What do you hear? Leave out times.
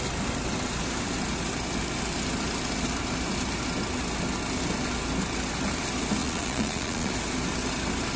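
High-pressure water jet spraying onto an excavator's steel bucket and tracks, with an engine running steadily underneath.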